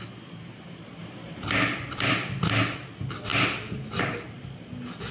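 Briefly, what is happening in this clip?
Knife chopping on a wooden cutting board.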